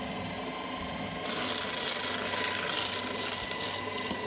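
Aurora AS890C cheap paper shredder running with a steady motor whine as it pulls in two sheets of paper held together with paper clips. From about one and a half seconds in, a loud rasping of paper and clips being cut rises over the motor, then eases near the end. The clips go through without jamming.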